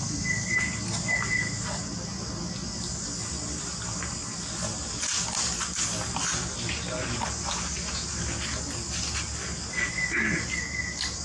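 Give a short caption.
A steady high-pitched insect drone.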